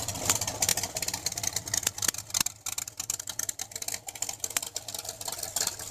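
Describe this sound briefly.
Hot rod engine idling with a steady low rumble as the car rolls slowly along.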